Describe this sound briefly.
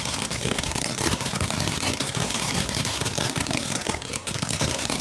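Ground firework fountain spraying sparks with a loud, dense hiss and rapid crackling pops.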